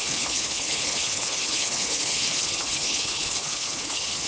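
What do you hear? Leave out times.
Thinly sliced beef sizzling steadily in hot oil in a cast-iron pan.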